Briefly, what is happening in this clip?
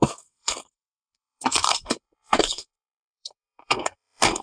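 Action figure packaging being handled and opened.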